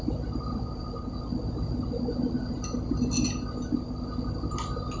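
Sharp metallic clinks of hand tools and bolts against the steel cover of a main engine starting air valve as it is bolted back together: one just after the start, a quick cluster near the middle and two more near the end. A steady machinery hum runs underneath.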